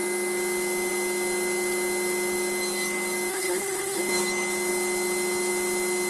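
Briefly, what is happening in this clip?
Table saw running at steady speed, a constant whine with a few brief bumps.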